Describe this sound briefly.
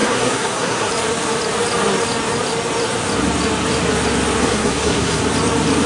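Honeybees buzzing at a hive entrance.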